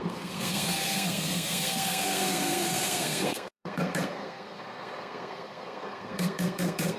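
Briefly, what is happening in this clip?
A hammer driving a thin nail into the edge of a wooden panel.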